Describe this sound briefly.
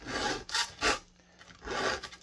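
Chainsaw chain being hand-sharpened with a round file.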